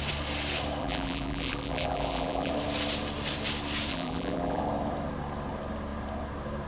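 Plastic bag crinkling and rustling as a loaf of bread is handled. The crackling stops about four and a half seconds in, over a steady low hum.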